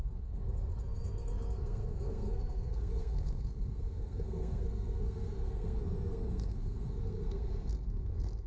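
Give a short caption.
Wind buffeting a bicycle-mounted GoPro's microphone at racing speed, over a steady rumble of road-bike tyres on pavement, with scattered short clicks.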